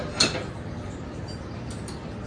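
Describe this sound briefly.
Metal cutlery and dishes clattering and clinking as someone rummages through them by hand.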